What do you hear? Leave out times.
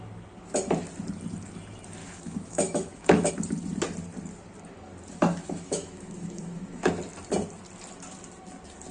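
A bare hand squeezing and mixing raw small fish with sliced onion, tomato, green chilli and spices in a pan.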